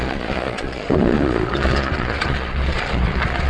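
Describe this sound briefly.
Downhill mountain bike riding a dirt trail: tyres rolling and the bike rattling over rough ground, with wind buffeting the microphone.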